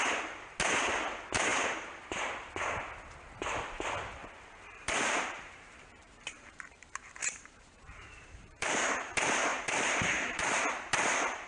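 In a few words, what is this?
pistol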